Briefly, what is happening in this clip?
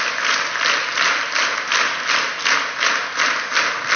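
Audience applauding.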